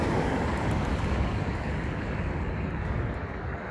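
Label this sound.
road traffic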